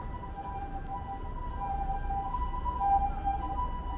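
Ambulance siren sounding the Japanese two-tone hi-lo 'pee-poh' call: a higher and a lower note alternate, each held for under a second, over a low rumble.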